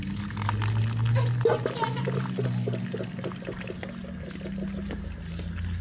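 Liquid being poured, with a run of quick, evenly spaced pulses like glugging, and one sharp loud knock about one and a half seconds in.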